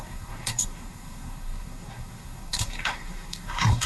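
Several faint computer mouse clicks: a pair about a second in and a few more in the last second and a half.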